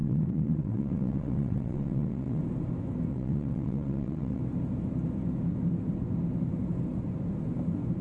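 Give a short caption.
Steady low drone of a car driving at road speed, engine and tyre noise heard from inside the cabin.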